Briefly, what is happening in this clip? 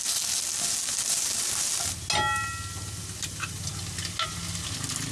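A knife chopping on a plastic cutting board.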